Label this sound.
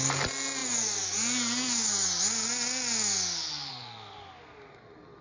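string trimmer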